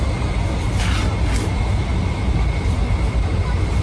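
A low, steady background rumble with a faint, steady high-pitched tone over it, and a couple of faint brief rustles about a second in.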